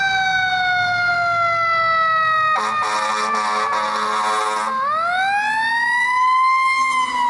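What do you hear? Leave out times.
Fire engine siren wailing in sweeps that rise quickly and fall slowly.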